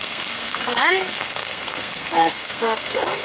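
A rubber boot stepping onto a wet plastic sheet, one short noisy step just after the start, followed by brief faint voices.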